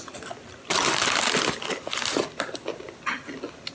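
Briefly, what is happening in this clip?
Crunchy pretzels being chewed, in short scattered crunches.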